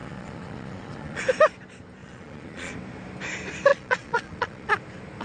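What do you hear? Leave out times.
Stifled laughter from the person filming.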